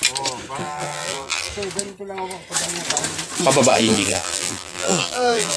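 Low, indistinct voices murmuring and talking, with a louder exclamation about four seconds in.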